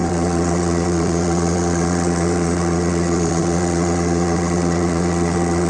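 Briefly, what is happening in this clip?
John Deere 1025R compact tractor's three-cylinder diesel engine running steadily at an even speed as the tractor drives, heard close up from the operator's seat.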